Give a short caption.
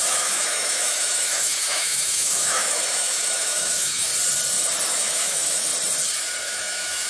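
Conair InfinitiPRO DigitalAIRE hair dryer with its nozzle attachment, running steadily: a continuous rush of air with a faint high whine. Its sound shifts a little as it is moved around the hair.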